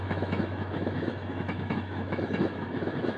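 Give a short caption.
Passenger train running past, a continuous rumble with a rapid, irregular clatter of wheels over rail joints.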